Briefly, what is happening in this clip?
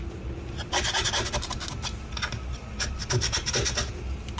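Plastic scraper scraping battery adhesive residue off the aluminium top case of a MacBook Pro, in spells of quick repeated strokes with short pauses between them.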